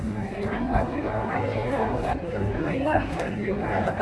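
Crowd chatter: several people talking at once close by, no one voice clear.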